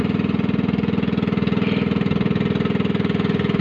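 Small engine of a motorized outrigger banca running steadily under way, a fast even chugging.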